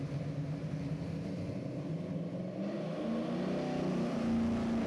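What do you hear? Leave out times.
461 cubic-inch Pontiac stroker V8 with a hydraulic roller camshaft running on an engine dynamometer. It holds a steady speed around 2,000 rpm for about half the time.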